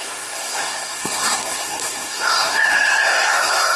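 A faint, drawn-out animal call, held about a second and a half, starting about two and a half seconds in. Two short clicks come before it.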